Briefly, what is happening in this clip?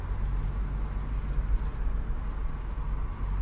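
Steady in-cabin road noise of a car being driven.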